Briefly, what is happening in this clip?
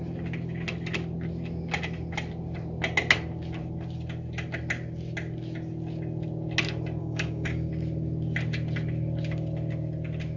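Screwdriver hand-tightening machine screws in a screen door latch.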